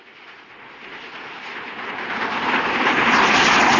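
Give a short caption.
HO-scale model passenger train rolling past close by: a rushing rattle of wheels on track, full of quick clicks.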